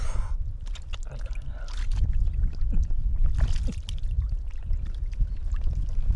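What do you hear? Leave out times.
Hands splashing and groping in shallow muddy water.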